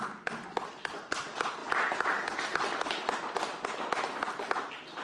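Audience applauding: a dense patter of many hands clapping that swells and then dies away near the end.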